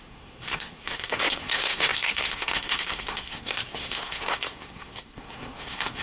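Foil wrapper of a Panini Mosaic football card pack being crinkled and torn open by hand. It starts about half a second in, with dense crackling, loudest early on, and thins out over the last couple of seconds.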